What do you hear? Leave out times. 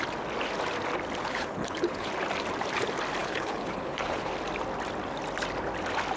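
Steady water splashing and lapping around a moving kayak heard close to the water line, with scattered sharper splashes.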